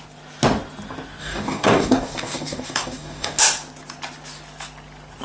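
Plastic and metal parts of an automatic gear selector assembly clicking and knocking as it is handled, with four sharper knocks about a second apart, the loudest about two-thirds of the way through, and lighter ticks between.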